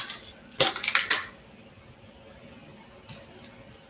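Small plastic packet of beads crinkling and clicking as it is handled, in two short bouts within the first second and a half, then a single brief click about three seconds in.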